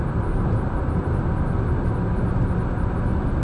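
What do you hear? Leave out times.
Steady road and tyre noise with a low engine hum, heard inside the cabin of a car cruising on a highway.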